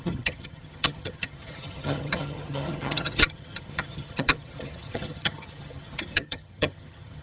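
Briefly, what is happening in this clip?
Ratchet spanner clicking in short, irregular runs on the clutch master cylinder's bracket bolts, with a few louder knocks of the tool against the metal bracket.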